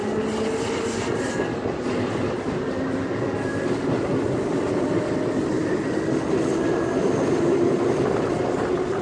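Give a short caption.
CBTU Série 900 electric multiple unit running along the line.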